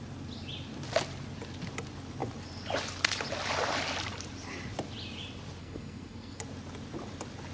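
Bass fishing from a boat: a few sharp clicks and taps of rod, reel and boat deck, then a rushing, splashing burst lasting about a second and a half, about three seconds in, as the hook is set on a largemouth bass. A low steady hum runs underneath, with faint bird chirps now and then.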